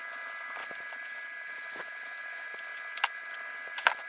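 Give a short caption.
Scattered light clicks and knocks of a ratchet wrench and hand tools on the timing belt tensioner of a Renault 1.5 dCi engine, about six in all, over a steady faint high-pitched hum.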